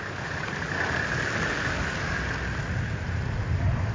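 Four-wheel-drive off-road vehicle driving past on a snow-covered track: its engine and tyres make a steady drone.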